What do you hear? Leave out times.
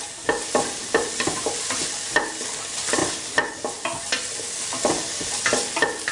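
Chopped onion pieces sizzling in hot oil in a pan, a steady frying hiss.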